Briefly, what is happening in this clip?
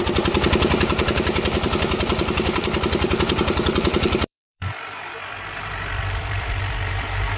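Water gushing from a tubewell outlet pipe over a fast, even engine beat. After a short break, a Fiat 480 tractor's diesel engine runs steadily at a low pitch while it pulls a cultivator across a ploughed field.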